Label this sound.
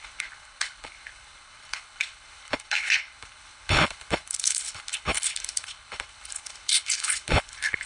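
slime container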